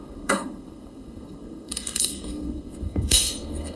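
Metal clicks from a Nagant 1887 revolver's mechanism as it is handled: a light click, a short clatter about two seconds in, and a sharp loud snap a little past three seconds in.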